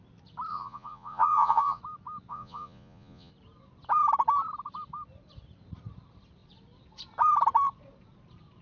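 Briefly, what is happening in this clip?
Zebra dove (perkutut) cooing.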